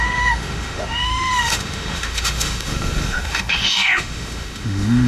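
Calico cat meowing loudly, two short arched meows, then a harsh rasping hiss-like cry about three and a half seconds in and a low wavering growl near the end.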